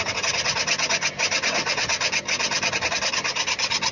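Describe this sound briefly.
A long steel knife blade being sharpened by hand, a grey sharpening tool scraped rapidly back and forth along the edge in continuous strokes.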